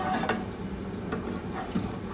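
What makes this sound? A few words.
stirring utensil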